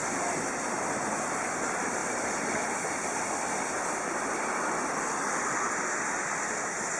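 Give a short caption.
Steam hissing steadily from a DR Class 52 steam locomotive, an even, bright rush that does not vary.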